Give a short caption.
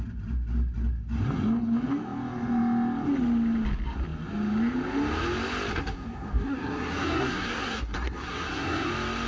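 Twin-turbocharged Camaro V8 on about 15 psi making a quarter-mile pass, heard from inside the car.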